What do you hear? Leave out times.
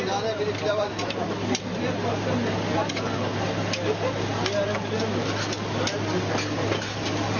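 A döner knife slicing and scraping meat off a vertical spit, with frequent short sharp clicks of the blade, over sizzling, background chatter and a steady low hum from the counter.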